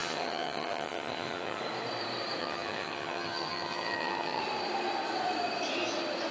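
JR Yamanote Line electric commuter train running along the platform, its motor whine falling in pitch as it slows, over steady wheel and rail noise with some high squeal. There is a sharp click right at the start.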